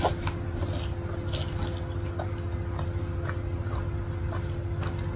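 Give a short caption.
People chewing mouthfuls of cheese corn dog: scattered wet smacks and small clicks of eating, over a steady low hum.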